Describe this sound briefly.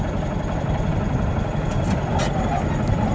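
Crawler bulldozer's diesel engine running steadily.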